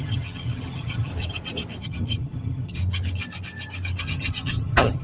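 A flat-bladed hand tool scraping around the flared metal end of a radiator bypass tube in a run of short rasping strokes, with two sharp metal clicks about four and a half seconds in. A steady low hum runs underneath.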